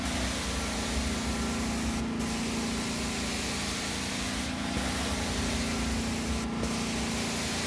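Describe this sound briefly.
Carpet steam-cleaning (hot-water extraction) wand working across carpet, the machine's spray and vacuum running with a steady hiss over a constant hum.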